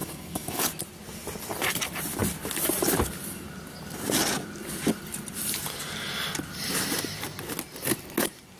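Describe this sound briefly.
Scissors snipping and cutting through packing tape on a cardboard box, in irregular sharp clicks and short scrapes, with the cardboard being handled.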